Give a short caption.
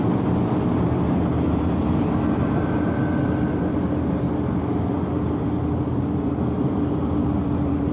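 Hino cargo truck's diesel engine droning steadily under load as it climbs a steep grade.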